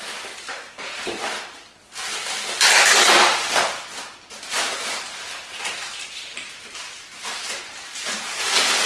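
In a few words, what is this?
plastic wrap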